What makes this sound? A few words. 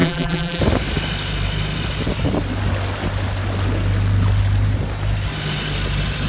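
jet ski engine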